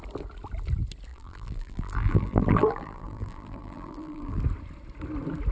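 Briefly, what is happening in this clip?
Muffled underwater water noise heard through a phone's microphone below the surface.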